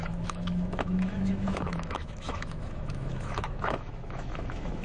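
Phone being handled and repositioned inside a car: clicks, knocks and rubbing on the microphone, about 2 and 4 seconds in, over the steady low rumble of the car.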